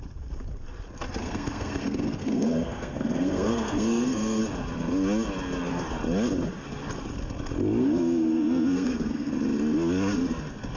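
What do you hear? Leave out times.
A 250 cc enduro dirt bike engine revving up and dropping back again and again as the throttle is worked.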